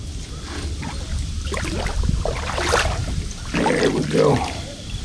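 A hooked crappie splashing and thrashing at the surface in shallow water at the bank, over a steady wind rumble on the microphone, with short knocks and rustles of handling.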